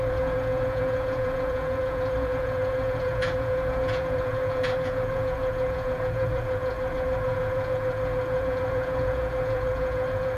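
Cab noise of a ČD Cargo class 130 electric locomotive under way with a heavy freight train: a low rumble from the running gear under a steady hum, with three light clicks about three and a half to five seconds in.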